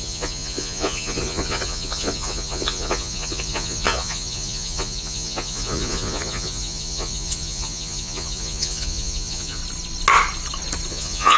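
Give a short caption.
A chunk of chalk, dipped in water and cream, is bitten and chewed close to the microphone.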